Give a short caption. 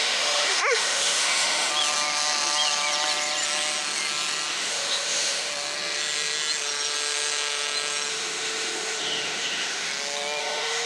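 Tiny Moskito 0.17 model combustion engine on a small radio-control plane buzzing in flight high overhead. It is a faint, thin, high buzz whose pitch wavers slowly up and down as the plane flies.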